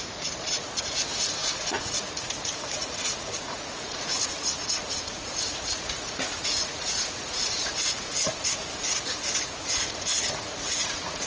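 Hands patting and rubbing packed snow while shaping a snowman: quick, irregular soft crunches and scrapes, with three sharper clicks spread through.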